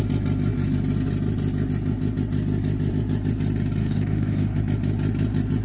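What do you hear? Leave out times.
Turbocharged Honda four-cylinder engines idling with locked VTEC, the high-lift cam profile engaged even at idle. The first engine runs with a steady, loud idle.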